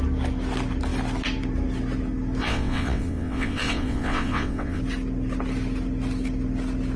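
Handling noise from a replacement car shifter boot being worked by hand: soft rustling and a few light clicks, the sharpest about one and a half seconds in, over a steady low hum.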